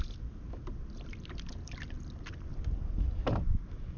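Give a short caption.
A hooked bream splashing and thrashing at the water's surface beside a kayak in three short flurries as it is reeled in.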